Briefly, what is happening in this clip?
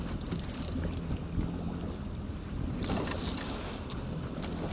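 Boat engine running steadily at low revs.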